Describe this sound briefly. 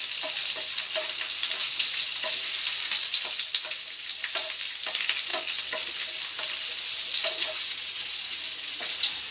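Chopped onion and green bell pepper sizzling in hot oil in a nonstick frying pan, stirred with a wooden spatula that knocks against the pan again and again.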